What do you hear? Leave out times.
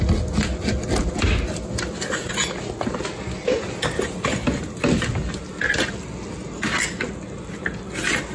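Pizza wheel cutter rolling through a baked sheet-pan pizza.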